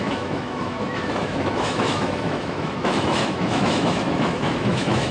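Hankyu Kyoto Line train running along the track, heard from inside the car: a steady rumble of wheels on rails, with the wheels clacking over rail joints several times.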